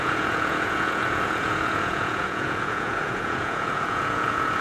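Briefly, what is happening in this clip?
Onboard sound of a Mash Cafe Racer 250 motorcycle under way: its engine runs on steadily under wind noise.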